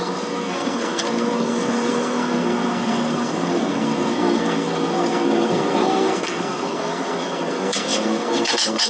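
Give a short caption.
Three short clusters of sharp metal-on-wood clatter over a steady background hum, as metal corner clamps are taken off a plywood cabinet frame and set down on its bottom panel.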